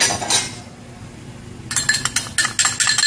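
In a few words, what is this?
spoon and bowl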